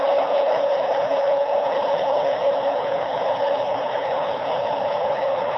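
SNCF TGV high-speed train passing through a station at speed: a steady rushing noise of wheels on rails and air.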